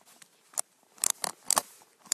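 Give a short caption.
Snowboard binding ratchet strap being cranked tight.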